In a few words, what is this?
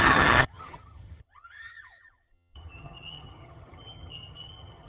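forest ambience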